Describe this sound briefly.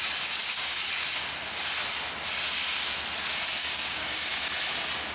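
Electric arc working the viaduct's structural steel, throwing sparks.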